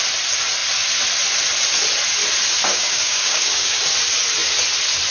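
Pieces of meat sizzling on an electric tabletop raclette grill: a steady, even hiss.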